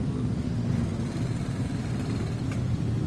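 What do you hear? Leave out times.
Several motorcycle engines running together in a steady low rumble.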